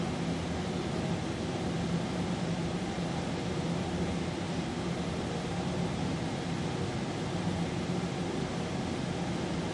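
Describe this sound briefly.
A steady low background drone with a faint hiss above it, unchanging throughout.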